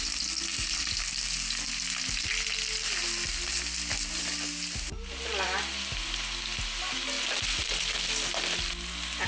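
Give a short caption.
Sliced onions sizzling in hot oil in a stainless steel kadai, stirred with scrapes and knocks of the spatula against the pan.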